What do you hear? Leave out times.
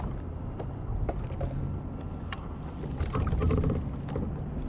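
A paddle stroking through the water beside a stand-up paddle board.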